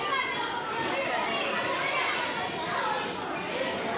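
Many schoolchildren talking at once in a large hall: a steady din of overlapping young voices.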